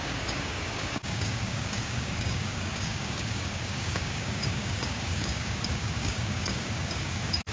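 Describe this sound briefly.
Steady rushing of a spring's water.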